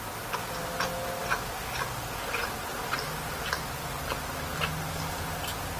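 A clock ticking faintly and regularly, about two ticks a second, over a low steady room hum.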